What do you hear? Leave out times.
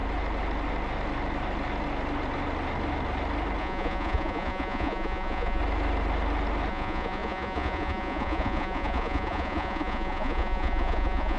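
Yanmar 6CZ turbocharged six-cylinder marine diesel idling steadily on its test run after servicing of the cylinder heads and fuel valves.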